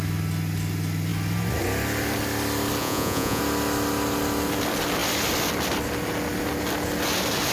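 5.3-litre LS V8 in a 1981 Miller jet boat running steadily at low engine speed, then revving up sharply about two seconds in and holding high revs. A hiss of spray and wind grows under it as the boat runs fast.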